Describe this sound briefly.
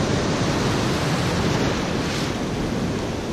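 Shallow surf washing and foaming around the wader, mixed with wind buffeting the microphone; the wash swells and eases in long surges.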